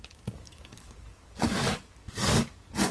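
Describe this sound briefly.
An African violet's root ball of coco peat and perlite mix crunching and tearing as the plant is uprooted from its pot and handled.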